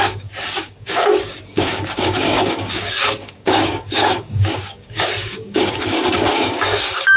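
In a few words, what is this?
spatula stirring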